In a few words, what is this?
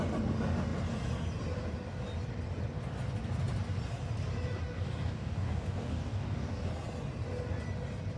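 freight train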